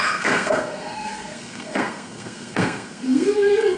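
A few sharp knocks against a wooden table, the third the loudest, then from about three seconds in a child's low, drawn-out moan that rises slightly and then holds steady.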